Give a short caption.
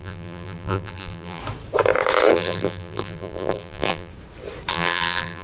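Dried binding glue being peeled and torn off the glued spine of a book by hand.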